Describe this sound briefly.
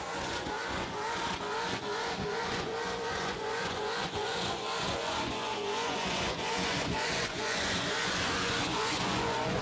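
A car's engine is held at high revs during a burnout, its pitch dipping and rising again and again.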